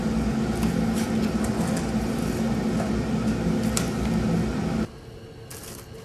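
A steady low electrical hum with light rustles and small clicks of paper and objects being handled; the hum cuts off abruptly about four and a half seconds in, leaving faint room tone.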